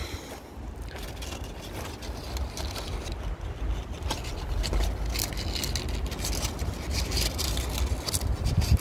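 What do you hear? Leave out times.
Dry, brown rollinia leaves crackling and rustling as they are handled.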